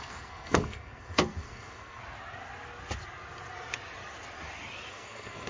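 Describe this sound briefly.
Scania truck running with a steady low engine hum.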